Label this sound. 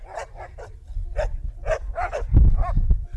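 dog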